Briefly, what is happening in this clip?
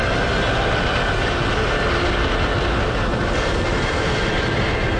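Yamaha NMAX 155 scooter's single-cylinder engine and road noise while riding, a loud, steady rush with heavy low rumble from wind on the camera microphone.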